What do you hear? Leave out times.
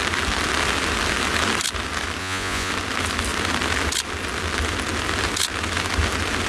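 Heavy, steady rain hissing.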